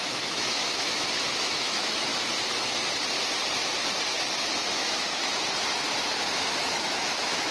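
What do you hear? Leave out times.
Waterfall cascading down rock faces: a steady, dense rushing of falling water.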